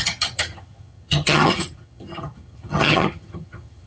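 Handling noise while a multimeter is set up for a resistance check: a quick run of four small clicks, then two louder scuffing knocks about a second and a half apart.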